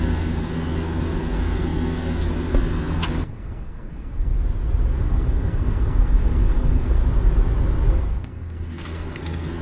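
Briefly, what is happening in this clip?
Steady low machine hum.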